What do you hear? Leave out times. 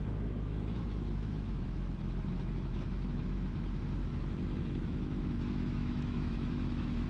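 Motorcycle engine running at a steady cruising speed over a heavy low rumble, its note holding one pitch.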